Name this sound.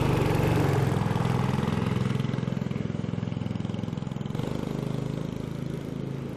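go-kart engine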